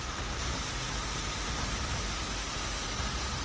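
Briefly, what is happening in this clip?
Muddy flash-flood water rushing steadily, a loud constant noise with no let-up.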